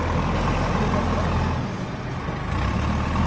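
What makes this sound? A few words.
backhoe loader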